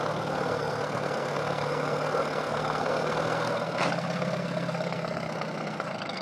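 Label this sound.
tractor engine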